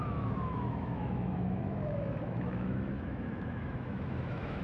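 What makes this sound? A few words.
siren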